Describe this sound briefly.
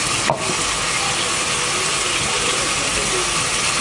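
Stone roller knocking on fried prawns on a flat stone grinding slab (sil-nora).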